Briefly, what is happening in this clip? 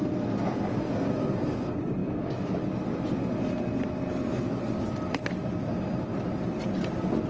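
Cabin noise of a Hitachi-built LNER Azuma train in motion: a steady rumble of wheels and running gear with a faint hum.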